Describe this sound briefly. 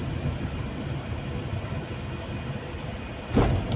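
Road noise inside a moving car's cabin: a steady low rumble of engine and tyres, with a few short sharp knocks and clicks scattered through it on the rough road.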